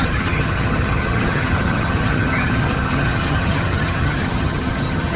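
Airport apron shuttle bus driving, heard from inside the passenger cabin: a steady low rumble with a faint steady whine above it. A single short knock comes just after the start.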